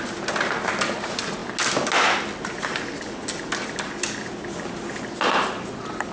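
English bulldog puppies' claws clicking and scrabbling on a tile floor as they play. Two louder brief scrapes or knocks come about one and a half seconds in and again near the end.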